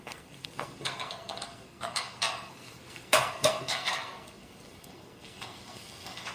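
Steel basketball rim and its mounting bracket clinking and knocking against the backboard panel as it is handled and set in position: about eight short metallic knocks with a brief ring, the two loudest close together about halfway through.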